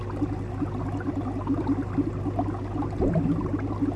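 Aquarium air bubbler running: a rapid, steady stream of bubbles gurgling up through the water over a steady low hum, with a louder burst of bubbles a little past three seconds in.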